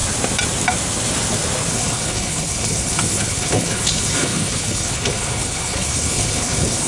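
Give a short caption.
Sliced tomatoes and onion rings sizzling on a hot gas grill's grate, a steady hiss, with a few short sharp clicks as the pieces are lifted off the grate.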